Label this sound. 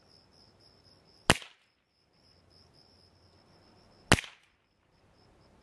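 air rifle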